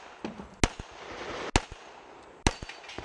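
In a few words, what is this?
pistol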